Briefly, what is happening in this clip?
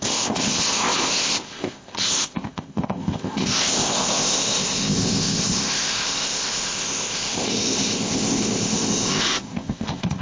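Compressed-air undercoating sprayer hissing as it sprays rust-proofing oil through a wand into a frame crossmember.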